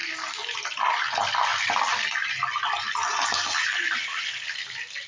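Battered banana fritters sizzling and crackling in hot frying oil, louder from about half a second in.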